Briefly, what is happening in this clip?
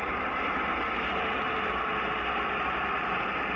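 Steady wind and road noise from travelling down a mountain road at about 40 to 60 km/h, loud and unbroken.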